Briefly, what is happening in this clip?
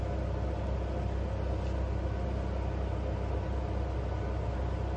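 Steady low hum with a light hiss over it, even and unchanging throughout: background noise.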